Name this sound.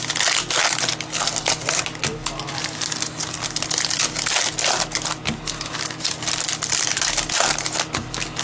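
card pack wrapper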